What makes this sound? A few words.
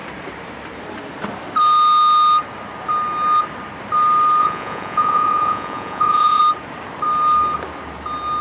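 backup alarm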